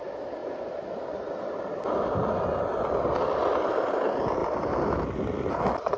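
Steady rushing noise of wind and rolling movement along a street, growing louder about one and a half seconds in.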